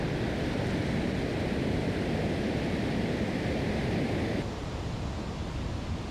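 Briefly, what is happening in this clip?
Water pouring over a stream weir: a loud, steady rush.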